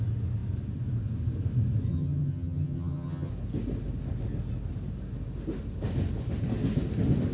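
Shatabdi Express passenger coach running at speed, heard from inside the carriage: a steady, loud low rumble of the wheels on the track.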